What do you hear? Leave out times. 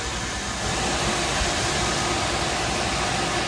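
Steady background noise of a workshop: an even hiss with a faint low hum under it, and no distinct knocks or clinks.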